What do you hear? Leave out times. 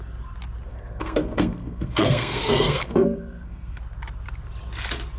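Cordless impact driver (Milwaukee M12) running in short bursts on the screws of a gas pack's blower assembly.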